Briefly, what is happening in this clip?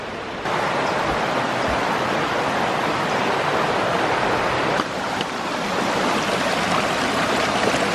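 Rushing creek water, a steady loud rush that steps up or down in level several times.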